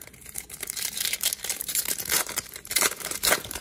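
Foil wrapper of a Topps Chrome baseball card pack being torn open by hand: a quick string of short rips and crinkles, thicker from about a second in.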